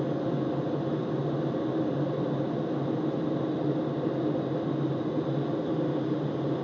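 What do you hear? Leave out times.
Jet airliner cabin noise in flight: the steady rush of engines and airflow heard from inside the cabin, a constant low drone with a faint high whine.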